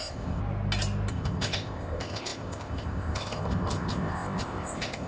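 Hand ratchet wrench clicking in short, irregular runs while fastenings on a motorcycle's exhaust are worked loose, over a steady low hum.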